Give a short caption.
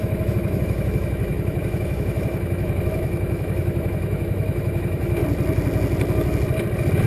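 Suzuki M800 V-twin motorcycle engine running under way while riding, heard from the rider's own bike.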